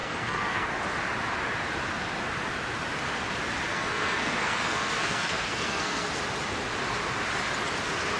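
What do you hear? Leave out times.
Boeing 747 landing on a wet runway: the jet noise of its four engines and the spray from its wheels make a steady rushing roar through the touchdown and rollout, swelling and easing slightly.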